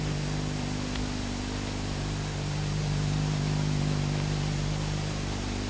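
Steady low electrical hum over even hiss from a deteriorated VHS tape transfer, with no other sound.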